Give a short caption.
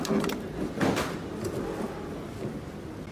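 Knocks and clatters of handling produce in a shop.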